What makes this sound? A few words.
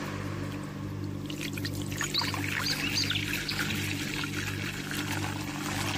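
bird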